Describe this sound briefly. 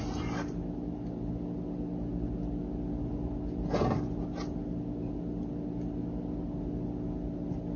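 A utensil clinking and scraping now and then against a glass baking dish as thick rabri is spread over the bread.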